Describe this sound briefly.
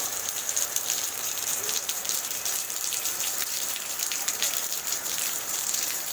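Steady rain falling on a wet paved street, a constant hiss with close drops pattering.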